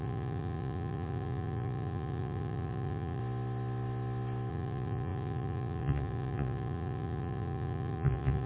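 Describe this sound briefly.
Computer keyboard typing in short bursts of key clicks, with a few mouse clicks, over a steady electrical hum.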